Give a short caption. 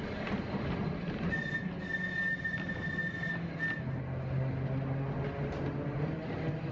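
A Manx Electric Railway tram car, built in 1899, running along the line, heard from inside its wooden saloon: a steady rumble and rattle with a low motor hum.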